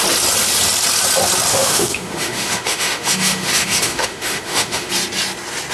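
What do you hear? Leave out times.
Kitchen tap running onto dishes and utensils in a stainless steel sink.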